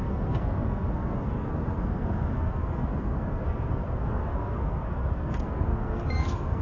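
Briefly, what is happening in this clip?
Wind buffeting the microphone.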